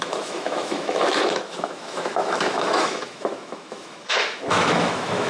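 Small metal brake master cylinder parts clicking and clattering as gloved hands handle them and set them down on a metal workbench, with irregular light scrapes and a louder clatter about four seconds in.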